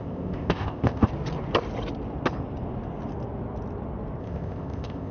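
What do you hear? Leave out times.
Hard small wheels rolling over rough concrete pavement: a steady rumble with sharp clicks and knocks scattered through it.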